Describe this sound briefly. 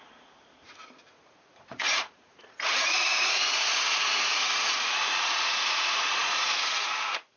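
Homemade reed switch motor running.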